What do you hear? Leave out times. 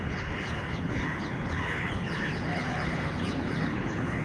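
Crows cawing harshly.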